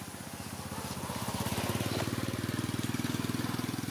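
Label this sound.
motorbike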